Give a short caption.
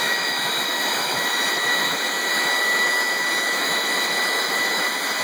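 Airbus A300 turbofan engine running on the ground: a steady, loud rush of noise with a high whine that creeps slowly upward in pitch.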